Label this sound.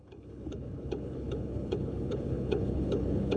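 ticking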